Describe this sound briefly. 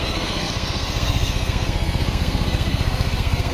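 Log band saw running steadily with a low motor hum as its blade cuts lengthwise through a teak log.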